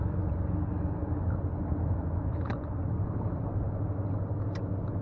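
A motor's steady low hum, with two faint clicks about halfway through.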